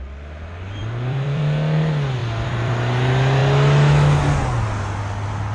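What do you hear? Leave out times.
A 2020 Peugeot Expert van's 2.0-litre turbo-diesel four-cylinder accelerating hard.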